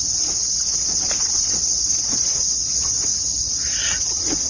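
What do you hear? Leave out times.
A steady, high-pitched chorus of insects that never lets up, with a few faint clicks and knocks scattered through it.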